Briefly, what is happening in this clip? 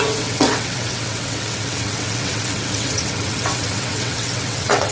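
Sliced onions sizzling in oil in a large aluminium pot.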